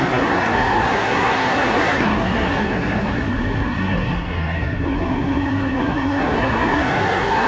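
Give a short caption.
Sprint car engine heard from inside the cockpit at racing speed. It climbs in pitch down each straightaway.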